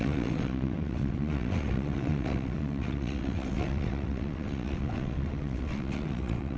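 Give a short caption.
Inside a 2005 Alstom-built R160A New York subway car running between stations: a steady, loud low rumble of wheels and running gear, with occasional clacks over the rail.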